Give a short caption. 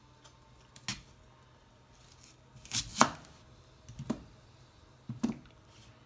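Santoku knife dicing an onion on a cutting board.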